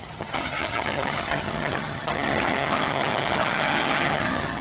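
A car approaching at close range, its engine and tyre noise swelling to a peak around three and a half seconds in and then easing off, with scattered footsteps.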